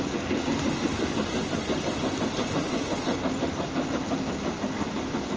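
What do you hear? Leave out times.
Exhaust beats of LMS Princess Royal class Pacific 6201 "Princess Elizabeth", a four-cylinder steam locomotive, working away at speed with its train. The beats come in an even, quick rhythm and fade steadily as the train recedes.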